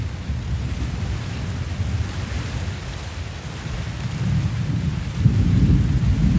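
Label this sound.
thunder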